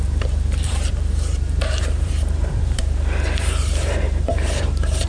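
Silicone spatula scraping cornbread batter from a stainless steel mixing bowl into a glass baking dish: faint scrapes and a few light clicks over a steady low hum.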